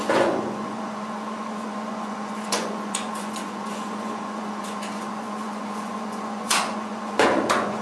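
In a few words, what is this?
MIG welder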